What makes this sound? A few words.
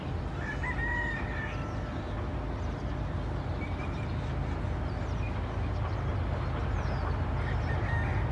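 rooster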